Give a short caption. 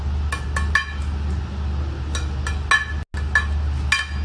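Metal spoon clinking against a plate while stirring and pressing madhrooba: about a dozen sharp, ringing clinks, some in quick pairs, over a steady low hum.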